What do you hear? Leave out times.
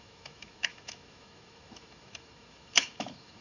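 Gunshots from an AR-15 rifle, a few sharp reports at uneven spacing.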